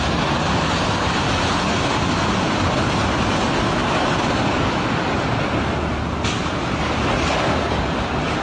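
Violent windstorm roaring: a loud, steady rush of wind, with a few sudden bangs in the second half as sheet-metal roofing is torn loose and thrown about.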